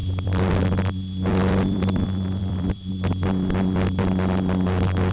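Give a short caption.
Electric motor and propeller of a GWS Slow Stick RC plane, heard from the onboard camera, running steadily in flight: a low hum with a thin high whine, broken by repeated gusts of noise on the microphone.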